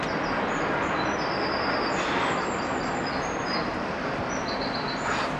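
A small bird singing a string of short, high chirps over a steady background hiss.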